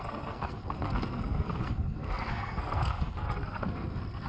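Wind rushing over the microphone with the rumble of mountain bike tyres on a rough dirt trail and a stream of small rattles and clicks from the bike during a downhill run.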